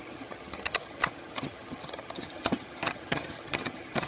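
Camera handling noise: a scatter of irregular clicks and knocks as the handheld camera is moved around, over a steady low hum.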